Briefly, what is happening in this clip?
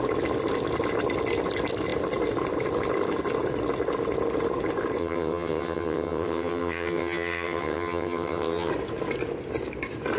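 Chickpea curry boiling in a pot: a steady bubbling hiss.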